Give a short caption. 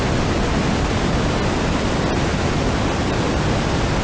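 Steady road and tyre noise of a car driving along at town speed, heard from inside the cabin as an even rushing hiss with no distinct events.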